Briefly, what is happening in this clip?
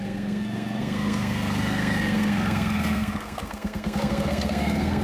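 Motorcycle engine running steadily, a low even hum.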